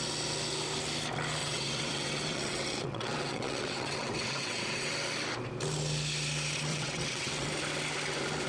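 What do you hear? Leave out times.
A Jet wood lathe running with a carbide chisel cutting into a spinning wooden bowl blank: a steady scraping hiss of the tool on the wood over the low hum of the lathe, broken by a few momentary gaps.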